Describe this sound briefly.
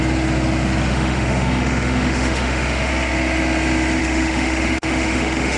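The diesel engine of a 1998 Daewoo SL55 mini excavator running steadily.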